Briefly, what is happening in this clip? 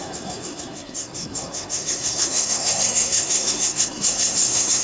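Greater coucal chicks begging.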